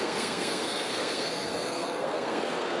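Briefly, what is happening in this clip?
Steady surf and wind noise.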